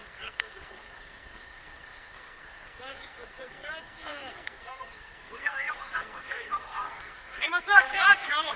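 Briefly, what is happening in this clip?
Players shouting to each other across an open football pitch, heard at a distance.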